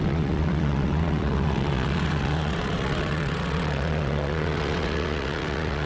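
An engine running steadily at an even pitch, with a low hum.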